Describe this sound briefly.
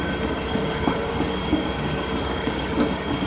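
CAT D6 bulldozer working.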